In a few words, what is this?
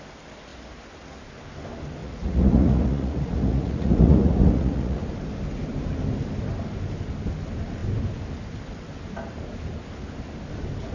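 thunderstorm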